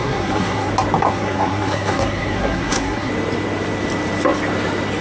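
Knife cutting through a cooked kokoreç roll (lamb intestines wrapped around offal) on a metal tray: a few faint crisp cuts and taps, a quick cluster about half a second in and another single one near the end, over a faint steady hum.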